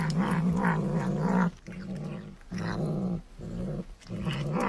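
Kitten growling over its food as it bites into a purple sweet potato: a low, wavering growl in several long stretches with brief breaks.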